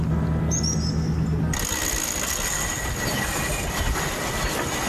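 A steady low engine hum that cuts off abruptly about one and a half seconds in. It gives way to a steady rush of wind and water noise with a thin high whine running through it.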